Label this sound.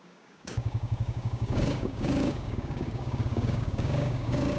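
ATV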